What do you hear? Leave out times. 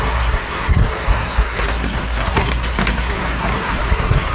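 A cloth pad rubbing over a vinyl sticker to press it onto a Sintra PVC foam board, with scattered clicks of handling, over a steady low rumble.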